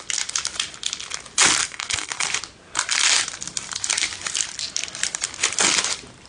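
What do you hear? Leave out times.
Shiny foil wrapper of a Topps Match Attax trading-card packet crinkling as it is torn open and the cards are pulled out. It crackles throughout, with three louder rips.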